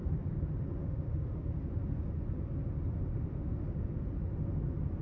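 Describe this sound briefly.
Steady low road rumble of a car driving at highway speed, with no changes or separate events.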